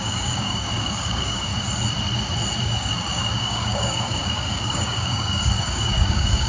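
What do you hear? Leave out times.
Crickets trilling steadily, one even high-pitched tone with no breaks.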